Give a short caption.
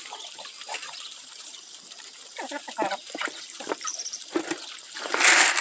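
A flock of chickens pecking corn kernels off bare dirt: many small, irregular taps and clicks.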